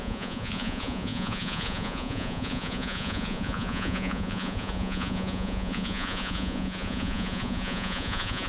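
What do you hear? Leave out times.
Typing on a computer keyboard: a quick, irregular run of keystrokes, with a steady low hum underneath.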